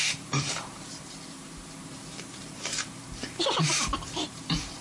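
Crunching bites and mouth sounds of someone eating a raw apple, sharpest at the very start. A short vocal noise comes from the full mouth about four seconds in.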